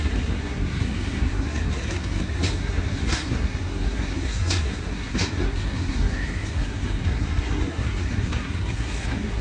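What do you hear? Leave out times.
Loaded freight flat wagons rolling slowly on the rails: a steady low rumble.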